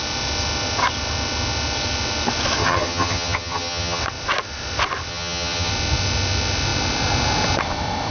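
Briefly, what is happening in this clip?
Steady background hiss, broken by a few scattered light clicks and knocks from a handheld camera being moved and refocused.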